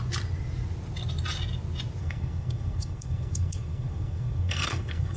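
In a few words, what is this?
handling noise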